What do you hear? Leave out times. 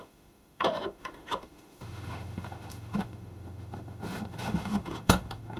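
Old brass drawer ring pull being worked off a wooden drawer front. Its loose ring and stamped backplate clink against each other and the wood in scattered sharp clicks.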